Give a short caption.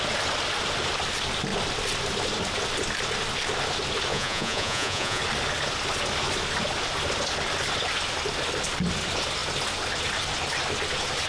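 A steel kitchen knife sharpened on the unglazed rim of a clay pot.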